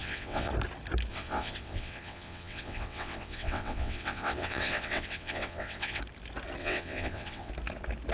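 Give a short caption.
Underwater sound at a baited seabed camera housing: scattered clicks and knocks throughout.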